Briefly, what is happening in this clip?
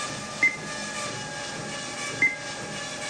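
NordicTrack treadmill's drive motor and belt running with a steady whine.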